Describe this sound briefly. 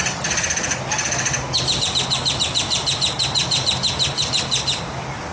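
Birds calling: scattered rising chirps.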